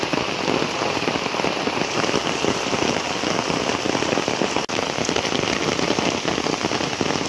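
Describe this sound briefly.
Heavy rain falling steadily, mixed with the rush of muddy floodwater running down a roadside ditch.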